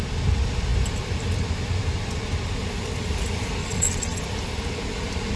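Steady low rumble of a car being driven, heard inside the cabin: engine and road noise with no sharp events.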